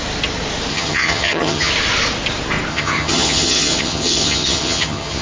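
A clock ticking steadily in a quiet room, with a few louder clattering, rustling sounds about one and three and a half seconds in.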